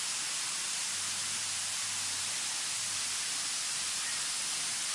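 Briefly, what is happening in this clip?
Steady rushing hiss of water churning in a shallow bubbling pool feature.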